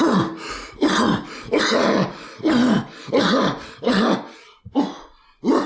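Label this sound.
cough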